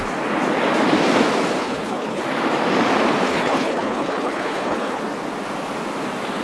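Small waves breaking and washing up onto a sandy beach, the surf swelling louder about one and two and a half seconds in, with some wind on the microphone.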